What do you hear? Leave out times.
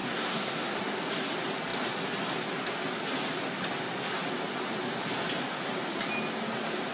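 PFM Hurricane flow-wrapping machine's infeed conveyor running.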